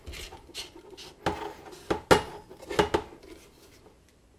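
Stainless-steel broom pole sections clicking and knocking as they are handled and screwed onto the broom head, about six sharp metallic clinks, the loudest a little over two seconds in.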